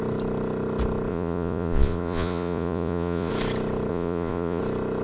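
Small boat's motor running steadily with an even hum. A few faint clicks, and one light knock a little over one and a half seconds in.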